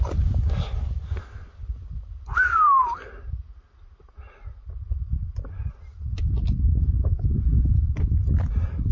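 Wind buffeting the microphone on an exposed mountain summit, a low rumble that eases for a couple of seconds mid-way. About two and a half seconds in, a single short whistle-like note slides downward in pitch.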